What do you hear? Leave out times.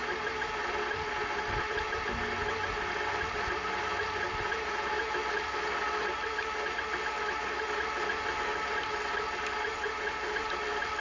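KitchenAid stand mixer running steadily at speed, its motor and gears whining with a light rattle as the wire whisk beats egg whites into foam.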